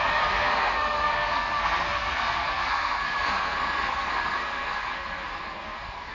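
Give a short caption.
Distant multiple-unit passenger train passing.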